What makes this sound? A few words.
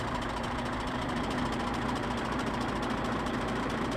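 truck engine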